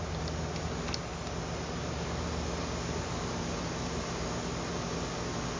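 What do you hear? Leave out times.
A steady mechanical hum with hiss.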